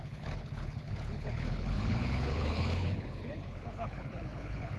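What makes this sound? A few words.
motorcycle engine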